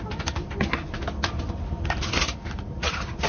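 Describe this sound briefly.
Cooked crab shells clattering against a nonstick frying pan and a glass bowl, with a wooden spatula scraping the pan, as the crabs are lifted from pan to bowl. Irregular clicks and knocks.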